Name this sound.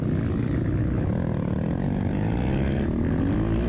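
motorcycle engine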